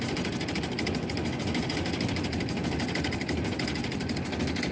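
Small boat's engine running steadily close by, with a fast, even pulsing chatter.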